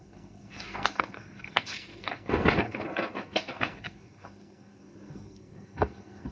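Paper rustling and short knocks as a spiral-bound notebook is moved and its page turned to a blank one, with pens shifted about on it, then a single sharp click later on.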